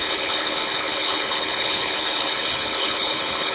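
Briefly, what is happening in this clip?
Hand-held blow dryer running steadily, heating a vinyl skin so it shrinks down onto a curved phone.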